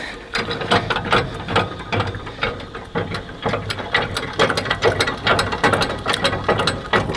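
Bulldog jack stand on a baler tongue being cranked by hand, its gears clicking in a steady run of about three or four clicks a second.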